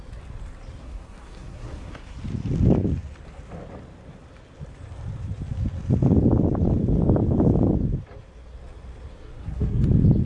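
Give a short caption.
Wind buffeting an open-air microphone in irregular low rumbling gusts that swell and die away several times.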